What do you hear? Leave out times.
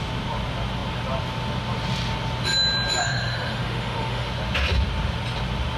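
Inside the cab of a stationary electric commuter train.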